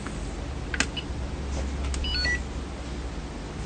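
Retro Chip Tester Pro's buzzer giving a quick run of short beeps at several pitches about halfway through, after a click about a second in: the tester signalling that the 74LS193 chip has passed as genuine.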